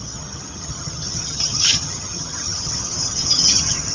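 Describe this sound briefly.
Steady high-pitched insect drone, like crickets.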